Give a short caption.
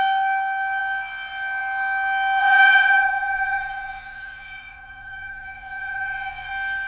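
Federal Signal 2001-130 outdoor warning siren sounding a steady single tone for a tornado warning. Its level swells and fades repeatedly as the rotating siren head turns toward and away.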